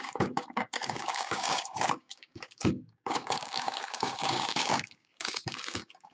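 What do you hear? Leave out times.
A cardboard trading-card hobby box being opened and its foil-wrapped packs taken out.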